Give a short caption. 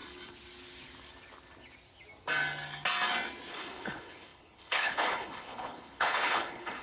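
Steel scaffolding frames and pipes clanking and clinking against each other, irregular sharp metal knocks that sometimes ring on briefly, as a frame section is hauled up on a rope and set onto the scaffold.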